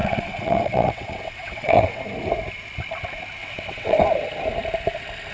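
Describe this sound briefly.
Muffled water sloshing and gurgling heard through a camera held under water.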